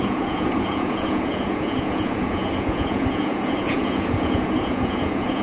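A faint, high-pitched chirp pulsing evenly about four times a second, like an insect calling, over a faint steady low hum.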